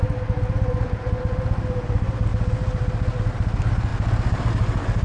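A motor vehicle's engine running with a fast, even throb, growing a little louder near the end as it comes closer.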